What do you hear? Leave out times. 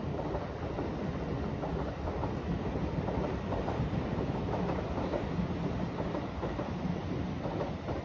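A passenger train running past close beneath: steady running noise, with the wheels clicking over the rail joints and pointwork.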